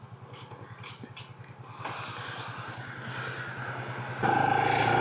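Yamaha LC135 motorcycle's single-cylinder four-stroke engine idling with even low pulses, then building as the bike pulls away. It gets much louder about four and a half seconds in.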